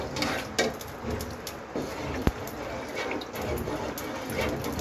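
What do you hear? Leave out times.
A steel spoon stirring milk in an aluminium pot, the liquid sloshing, with a few sharp clinks of the spoon against the pot.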